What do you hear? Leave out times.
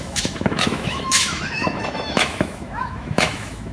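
Fireworks going off, an irregular string of sharp cracks and bangs, more than a dozen of them. Short rising-and-falling whistles come between some of the cracks.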